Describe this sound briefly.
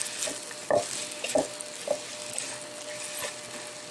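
Silicone spatula knocking and scraping against a nonstick frying pan while stirring chopped garlic: a dozen or so irregular knocks.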